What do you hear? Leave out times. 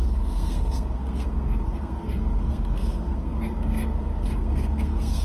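Pen nib scratching on paper in short, irregular strokes as Chinese characters are handwritten, over a steady low hum.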